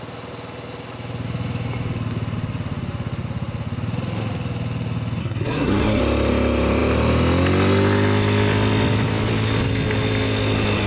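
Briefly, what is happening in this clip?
Motor scooter's small engine running at a standstill, with other traffic going by.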